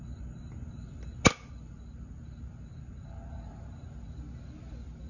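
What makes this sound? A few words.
flintknapping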